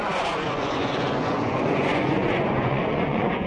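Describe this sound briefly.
A pair of MiG-29 jet fighters flying a display pass, their twin Klimov RD-33 turbofans giving loud, continuous jet noise.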